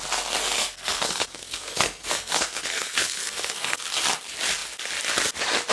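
Plastic bubble wrap and a clear plastic bag crinkling as they are pulled open and handled: a dense, irregular run of sharp crackles.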